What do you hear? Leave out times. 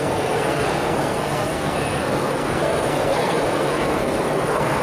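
Boeing 737-800's CFM56-7B turbofan engines running at low taxi thrust: a steady rushing jet noise.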